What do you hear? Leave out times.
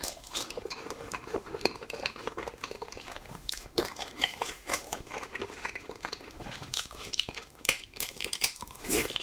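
Close-miked eating sounds: sticky, wet chewing of chewy rice cakes in thick spicy sauce, with slurps as they are sucked in from chopsticks and the odd chopstick click.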